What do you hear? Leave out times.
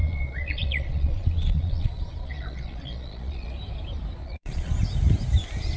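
Wind gusting over the microphone as a low, rising-and-falling rumble, with small birds giving scattered short chirps and whistled calls, a few of them louder and sharper.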